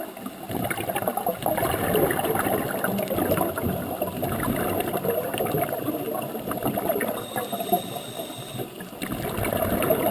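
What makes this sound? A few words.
scuba bubbles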